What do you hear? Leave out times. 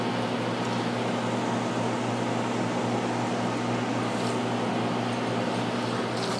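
Aerosol carburetor cleaner sprayed through a straw onto a small-engine carburetor in several separate bursts of hiss.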